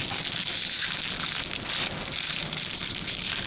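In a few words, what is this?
aluminium foil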